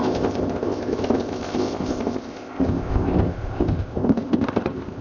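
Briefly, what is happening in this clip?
Alpine slide sled running at speed down a fiberglass track, a continuous rough rushing and rumbling noise that keeps going the whole way down to the braking run at the bottom.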